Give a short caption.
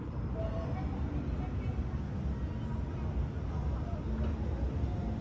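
Busy street ambience: the steady low rumble of car and taxi engines on the road, with people's voices talking nearby.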